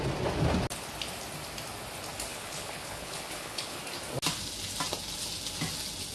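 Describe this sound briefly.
Heavy rain pouring down steadily.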